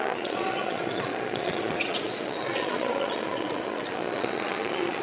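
Live gym sound from a basketball game: a basketball bouncing on a hardwood court in a large echoing hall, with knocks and scuffs from play and crowd voices underneath.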